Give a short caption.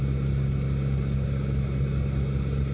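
Inside the cabin of an LC-130 Hercules ski plane, its four turboprop engines give a loud, steady drone.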